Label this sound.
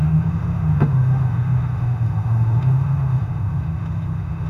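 car engine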